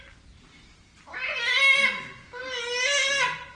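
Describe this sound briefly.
A man imitating a goat's bleat with his voice: three long, wavering bleats.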